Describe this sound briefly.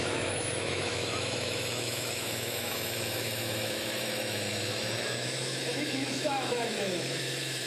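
Diesel pulling tractor on a full-power run.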